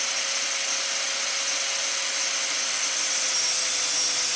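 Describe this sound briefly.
Angle grinder in a stand running and grinding into a round steel bar pressed against the disc, cutting a flat for a form-fitting joint. It is a loud, steady hiss with a whine that sinks slightly in pitch under load.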